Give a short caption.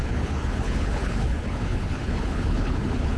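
City street traffic on wet pavement.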